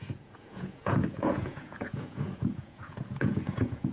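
Plastic air filter housing and its lid knocked and shifted about by gloved hands: a few sharp knocks, the loudest about a second in, between lighter rustling and clatter.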